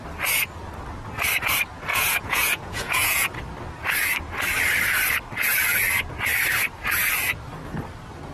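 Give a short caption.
Powder-coating gun spraying powder paint with compressed air, hissing in on-off spurts.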